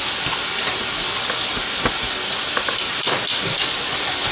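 Coated morel mushrooms frying in hot oil in a nonstick skillet: a steady sizzle with scattered crackles and a few louder pops about three seconds in.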